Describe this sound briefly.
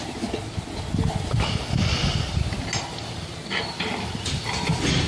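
Handling noise of a portable satellite dish being lifted and fitted onto a tripod mast: irregular scuffs and knocks.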